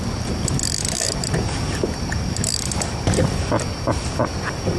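Fishing rod and reel being handled: mechanical clicks and knocks, a quick run of them about three to four and a half seconds in, with two short hissing bursts earlier.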